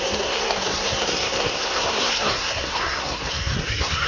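Water gushing out of a corrugated irrigation pipe into a shallow field channel, rushing and splashing steadily around the bodies of people sitting in it.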